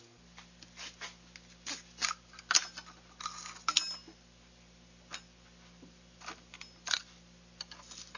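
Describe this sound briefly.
Small metal parts and tools being handled on a workbench, clinking and tapping now and then, over a steady background hum.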